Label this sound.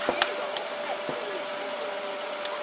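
fireworks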